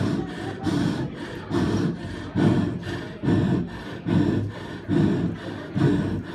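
A man panting heavily straight into a close microphone, about two loud, rasping breaths a second, acting out being winded and out of breath.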